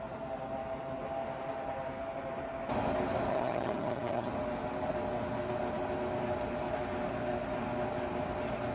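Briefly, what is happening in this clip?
Small diesel locomotive running along the track, heard from on board.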